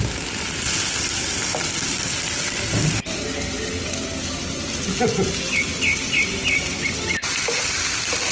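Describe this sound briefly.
Chicken pieces sizzling as they fry in a metal pan over a wood fire, with a metal spatula stirring and scraping now and then. The level of the sizzle changes abruptly several times, and birds chirp briefly now and then.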